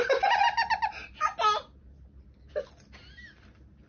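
A woman laughing loudly for about the first second and a half, then two short, quieter laughs or vocal sounds.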